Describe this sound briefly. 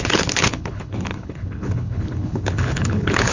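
Plastic MRE bag crinkling and rustling as the entree pouch is worked out of it by hand.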